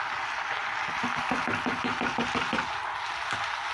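A quick run of about eight sharp knocks, about six a second, from a plastic cutting board being tapped against the rim of an enamelled cast-iron pot to shake chopped tomatoes off into it. A steady hiss of the vegetables cooking lies underneath.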